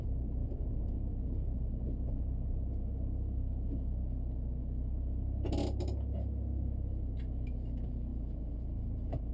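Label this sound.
car engine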